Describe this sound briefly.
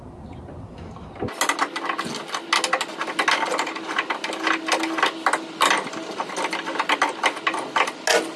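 Hand tools working hinge screws out of a wooden cabinet door: a screwdriver and pliers on small metal screws and a hinge, making an irregular run of small metallic clicks and scrapes with a few sharper knocks.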